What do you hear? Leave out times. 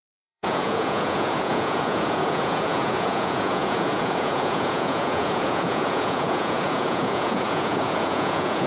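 Waterfall plunging down a rock face into a mountain river.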